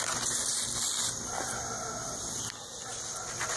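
Large pumpkin leaves rustling and brushing as they are handled close to the microphone, with one sharp click about two and a half seconds in.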